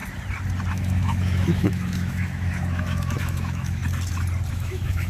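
American Bully dogs playing rough, giving short yips and whines, over a steady low hum.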